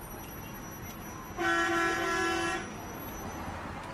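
A vehicle horn honks once, a steady single-pitched toot lasting about a second, heard from inside a car, with faint traffic noise otherwise.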